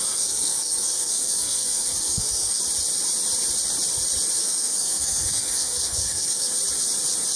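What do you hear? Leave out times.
Steady, high-pitched chorus of insects in the African bush, a dense buzzing trill that does not change.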